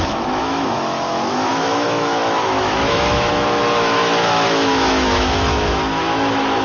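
High-revving race car engine, its pitch wavering up and down as it is revved, cutting off suddenly at the end.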